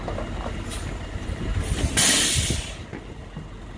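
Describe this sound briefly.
Diesel engine of an Isuzu FTR hook-lift truck idling.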